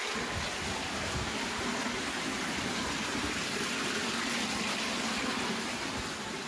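Water running or gushing, swelling to its loudest about halfway through and then fading.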